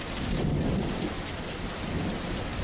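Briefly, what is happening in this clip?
Heavy rain falling steadily, a dense even hiss.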